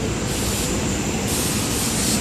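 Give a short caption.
SEPTA Regional Rail train pulling into an underground station and running along the platform: a steady rumble of wheels on rail, echoing in the station, with several high-pitched squeals.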